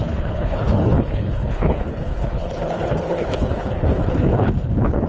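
Wind buffeting the microphone over the steady rumble of an electric skateboard's hard wheels rolling on rough, cracked asphalt.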